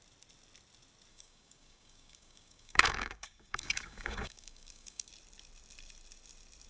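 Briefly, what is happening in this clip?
Underwater sound through an action camera's waterproof housing on a speargun: a faint water hiss broken by about six sudden rushes and knocks.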